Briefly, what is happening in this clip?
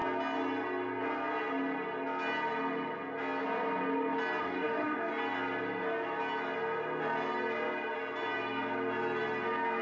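Church bells from a four-bell Grassmayr peal tuned B♭, E♭, G♭, A♭ (B°, es', ges', as'), swinging and ringing together in continuous overlapping strikes. This is a call to Mass.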